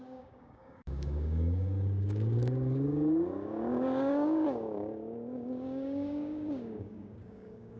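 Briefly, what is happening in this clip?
Several car exhausts in short clips, with engines accelerating hard in rising revs broken by gear changes. Among them is a Nissan GT-R pulling away through its gears.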